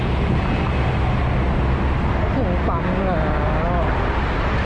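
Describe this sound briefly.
Wind and road noise from riding a Yamaha Grand Filano Hybrid 125 cc scooter through light traffic, with the scooter's engine and passing cars underneath.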